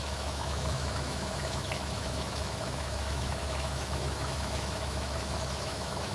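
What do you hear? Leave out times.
Chicken pieces and tomatoes simmering in their own watery juices in a karahi: a steady bubbling hiss, with a few faint clicks.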